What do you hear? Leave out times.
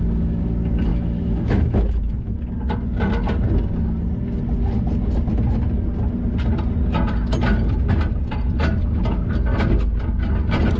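Diesel engine of digging machinery running steadily, its note shifting with the load. Frequent sharp clanks and rattles of metal and stone run through it as drainage stone is moved and packed.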